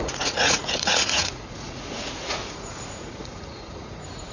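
Ferrocerium rod struck with the spine of a knife: a quick run of harsh scrapes in the first second and a half, throwing sparks that set the tinder alight.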